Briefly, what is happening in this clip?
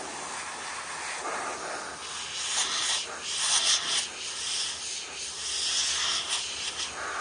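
Airbrush spraying paint: a hiss of air and atomised paint that swells and fades in stretches as the spray is worked on and off.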